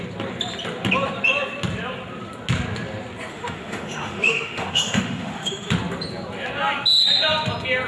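A basketball dribbled on a hardwood gym floor, with sharp bouncing knocks, short sneaker squeaks and spectators' voices echoing in the large hall. A sudden loud high-pitched sound, the loudest thing here, comes about six and a half seconds in.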